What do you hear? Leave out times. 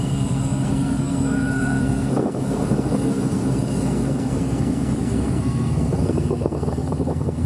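Honda Rebel 500's parallel-twin engine running at a steady cruise, heard from the rider's seat, holding an even pitch.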